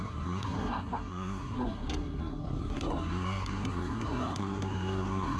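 Motorcycle engine running under load, its revs rising and falling again and again as the bike pushes through deep snow.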